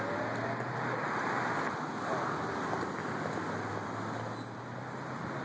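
Steady noise of car traffic passing on a busy city street.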